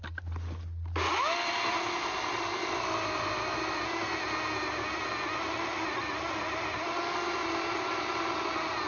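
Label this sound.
chainsaw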